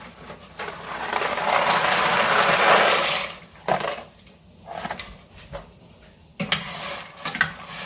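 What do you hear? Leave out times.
A cardboard box of dry rigatoni being opened and the pasta rattling and pouring into a pot of boiling water, amid irregular clicks and clatter of kitchen handling, with several longer stretches of rustling and rattling.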